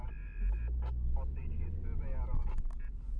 taxi message receiver, short
international city scapes and social ambiences
Magyarország, European Union